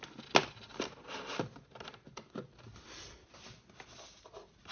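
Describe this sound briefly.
Plastic Blu-ray case being handled: irregular clicks and light knocks as a disc is pressed off the case's centre hub and lifted out.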